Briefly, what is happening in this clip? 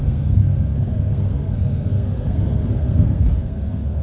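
Steady low rumble of a car travelling at highway speed, heard from inside: road and engine noise, with a faint steady high whine alongside.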